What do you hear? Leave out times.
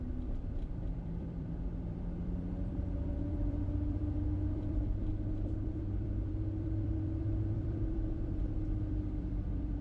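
A motor vehicle on the move: a steady deep rumble of road and wind noise under a humming engine note.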